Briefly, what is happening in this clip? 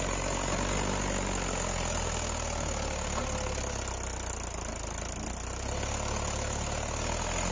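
Mahindra 475 DI tractor's diesel engine working under load, hauling a fully loaded sand trolley through soft sand.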